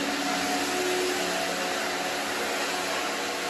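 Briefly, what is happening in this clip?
Single-disc rotary floor scrubber running steadily over a soapy wet rug: a steady electric motor hum under a broad hiss of the rotating brush scrubbing the wet carpet.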